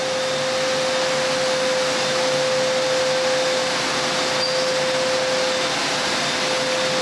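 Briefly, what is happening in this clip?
DingTec ZL3000-S high-frequency welding machine running while it seams PVC banner.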